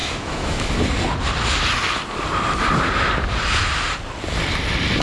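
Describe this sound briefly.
Wind buffeting a head-mounted camera's microphone as a skier descends fast through deep, light powder, a steady low rumble.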